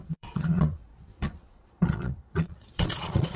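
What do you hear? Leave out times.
A fleece jacket sleeve rubbing and brushing right against the microphone.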